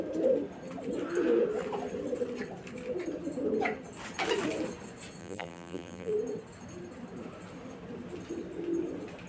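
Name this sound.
pigeon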